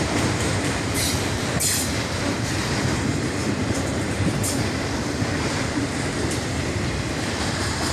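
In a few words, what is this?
freight train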